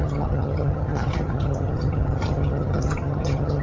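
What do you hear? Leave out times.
A Jindo-mix dog chewing and licking a small treat: a run of faint, irregular wet clicks and smacks from its mouth.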